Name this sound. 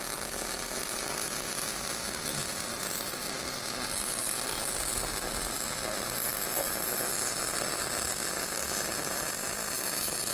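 MIG welder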